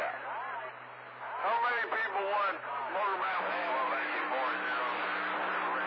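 Men's voices coming in on CB channel 28 skip through the radio's speaker. A steady hum runs under the voices and jumps to a higher pair of tones about three and a half seconds in.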